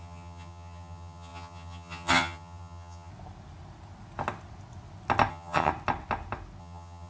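Light clicks and taps of dishes and a metal spoon while food is plated: one sharp knock about two seconds in, then a quick run of small clicks near the end, over a low steady hum.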